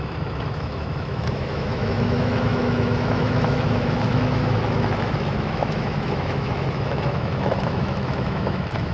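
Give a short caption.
A Ram 5500 truck's 6.7-litre Cummins inline-six diesel running steadily at idle.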